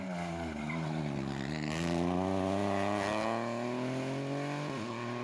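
Rally car's engine approaching at speed: the revs fall about half a second in, then climb steadily under hard acceleration, with a brief break for a gear change about four and a half seconds in.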